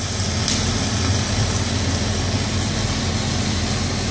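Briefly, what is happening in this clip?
Gas-shielded flux-cored (dual shield) MIG welding arc running continuously, a steady sizzling crackle as weld is laid in the joint between a hydraulic cylinder barrel and its head flange.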